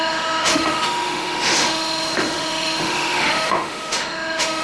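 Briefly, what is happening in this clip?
Hegenscheid 105 underfloor wheelset lathe turning a railway wheel: a steady machine whine of several even tones.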